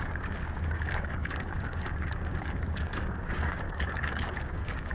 Lithuania, inside small dam
Beyond white noise. Small dam recorded with two mics at once: hydrophone submerged and geophone just on earth on water line.